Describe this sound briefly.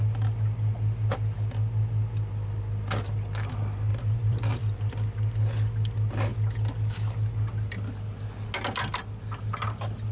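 Outboard motor running steadily at low speed, a low hum with a fast even pulse. Over it come sharp clicks and knocks as a catfish is handled in a landing net on the boat deck and unhooked.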